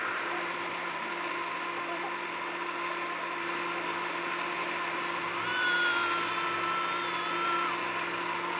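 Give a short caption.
Electric countertop blender running steadily at full speed, blending a liquid.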